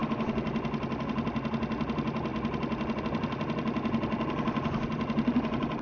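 Boat engine idling with a steady, even pulse.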